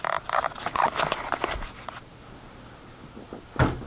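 Handling noise of the recording camera as it is set in place: a quick run of rustles and knocks over the first two seconds, then one louder knock near the end.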